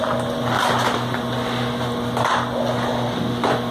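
A few light knocks from handling a motorcycle tyre and inner tube by hand on a tyre-changing stand, over a steady low hum.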